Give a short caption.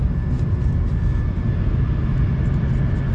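Steady low rumble of an Airbus A330-200's cabin at the gate.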